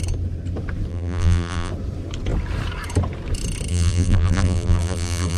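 Sea water slapping against a plastic fishing kayak's hull under a steady rumble of wind and swell. Short clicks and a whirring from the fishing reel come about 3.3 s in, as a hooked fish is fought.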